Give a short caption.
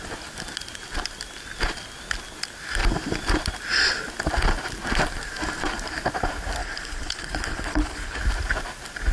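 Handling noise from a body-worn action camera as its wearer moves about: irregular clicks, knocks and rustles.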